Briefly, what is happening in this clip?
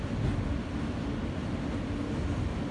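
Steady rumble of an R160 subway car in motion, heard from inside the car.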